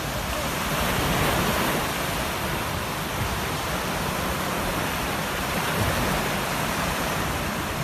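Small waves washing onto a sandy beach: a steady rush of surf that swells a little about one and a half seconds in.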